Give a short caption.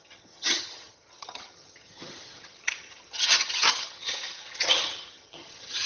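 Someone chewing a crisp wafer sandwich cookie (Trader Joe's Neapolitan Joe-Joe's) close to the microphone.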